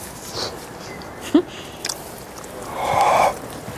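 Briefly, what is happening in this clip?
Eating sounds at a table: soft chewing and slurping of soup.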